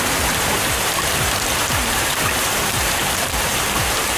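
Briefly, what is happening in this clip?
Steady rain: an even hiss with scattered drops tapping.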